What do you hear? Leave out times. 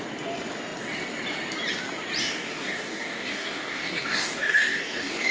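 Tropical rainforest ambience.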